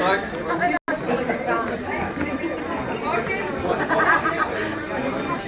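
Crowd chatter: many guests talking at once. The sound cuts out for an instant about half a second in.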